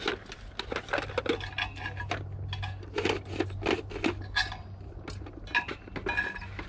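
Plastic lid and bowl of a hand-crank food chopper being fitted together and handled: a series of irregular sharp clicks, taps and clinks.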